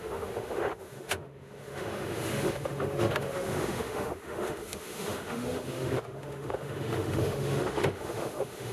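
Wind buffeting the microphone and water splashing against the hull of a small open boat moving over choppy sea, with a few short knocks.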